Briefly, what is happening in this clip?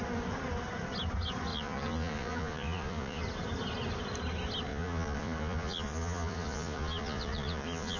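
Honey bees buzzing at a hive entrance: a steady hum of many bees, with short high chirps scattered through it.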